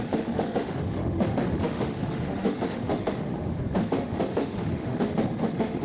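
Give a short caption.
Fully loaded freight train of covered goods wagons passing close at speed: a steady, loud rumble of steel wheels on rail with a rapid, continuous clickety-clack.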